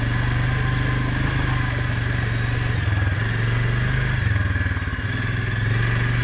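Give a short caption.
Suzuki KingQuad 750 ATV's single-cylinder engine running steadily under way on a dirt trail, the throttle easing off and coming back on a few times.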